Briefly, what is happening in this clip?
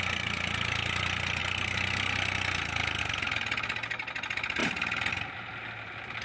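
Tractor diesel engine labouring as it pulls a trailer loaded with sand through soft ground, its loudness rising and falling with the throttle.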